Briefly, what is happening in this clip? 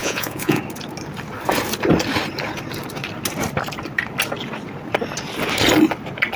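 Close-miked eating sounds: chewing and mouth smacks of people eating biryani by hand, with occasional clinks of a spoon against a glass bowl. The small sounds come irregularly, a few louder ones standing out.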